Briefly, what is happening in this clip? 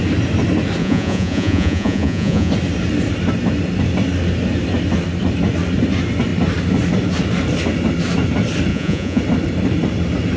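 Freight train of tank wagons passing close by, hauled by a Deutsche Bahn electric locomotive.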